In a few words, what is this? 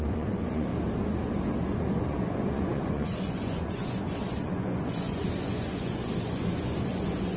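spray gun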